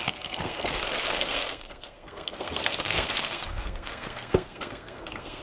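Plastic bag crinkling as a computer keyboard is slid out of it, in two spells with a short lull about one and a half seconds in, then a single sharp knock a little before the end.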